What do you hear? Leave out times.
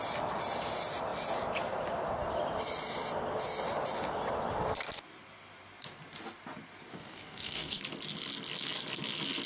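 An aerosol spray can hissing in bursts with short breaks, coating nails with black paint. After a brief pause, a drill bit grinds steadily into hardwood to bore a pilot hole.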